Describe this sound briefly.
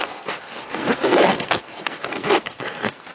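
Fabric and nylon webbing of a Savotta Jääkäri XL rucksack being handled: a series of rustles and zip-like pulls as straps are drawn tight over a rolled item.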